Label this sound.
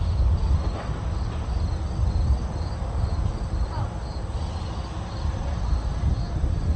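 cricket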